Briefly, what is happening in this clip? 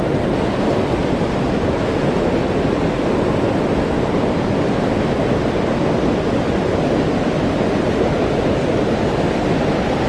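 Small mountain stream running fast and high with snowmelt: a steady rush of flowing water.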